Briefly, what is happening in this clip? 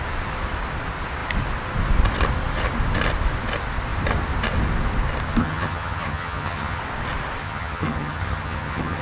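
An MRE pouch of roasted corn kernels being torn open and handled.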